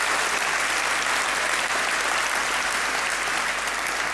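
Audience applauding steadily, slowly fading toward the end.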